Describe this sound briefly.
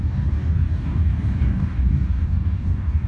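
Freight train of tank cars and covered hopper cars rolling steadily past: a continuous low rumble of wheels on rail.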